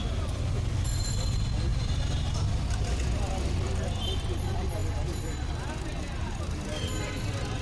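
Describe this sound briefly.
Busy roadside street noise: a steady rumble of traffic with a few short horn toots, and voices in the background.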